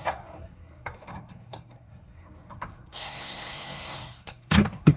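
Handheld electric string winder whirring steadily for about a second, winding a new string onto an electric guitar's locking tuner. Light string and handling noises around it, and a few loud short knocks near the end.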